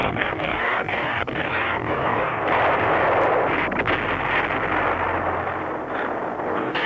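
Artillery fire and shell explosions, many blasts following one another in a dense, continuous din.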